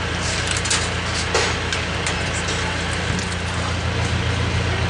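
Swajal water vending machine dispensing water into a plastic bottle held under its spout, over a steady low machine hum. A few light clicks and knocks come between about one and two and a half seconds in.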